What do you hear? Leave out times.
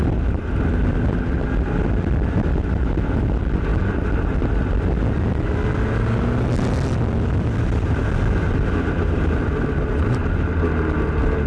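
Formula Renault 2.0 single-seater's two-litre four-cylinder engine at racing speed, heard onboard: its pitch climbs through the gears, breaks at each shift and drops when the car slows, over a steady rush of road and wind noise.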